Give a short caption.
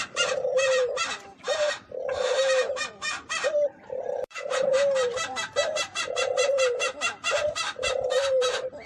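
Collared doves cooing.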